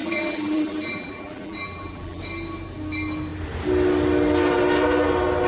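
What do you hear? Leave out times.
Train horn sounding a long held chord, with a rhythmic pulsing on top, from the Shore Line East push-pull train's Mafersa cab car as it pulls into the station.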